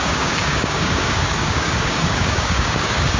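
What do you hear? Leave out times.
Heavy rain falling steadily: a dense, even hiss with a few faint ticks of drops.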